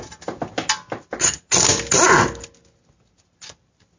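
Pneumatic impact wrench hammering in a short burst of under a second, about one and a half seconds in, breaking loose the tight brake line fitting on a rear brake caliper. Before it come a few clicks and knocks as the socket is set on the fitting.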